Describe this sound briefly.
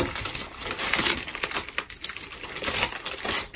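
Plastic poly mailer crinkling and rustling in irregular crackles as a rolled-up jacket is pushed and pressed into it by hand.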